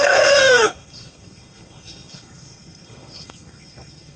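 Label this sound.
rooster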